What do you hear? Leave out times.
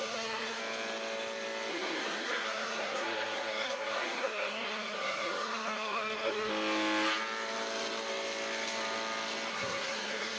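Combination jointer–thickness planer running steadily with a pitched motor and cutterhead whine as a wooden board is planed.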